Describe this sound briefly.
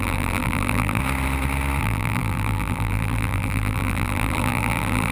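Ducati Panigale motorcycle engine running at track speed, heard through a camera mounted on the bike. The engine note holds fairly steady.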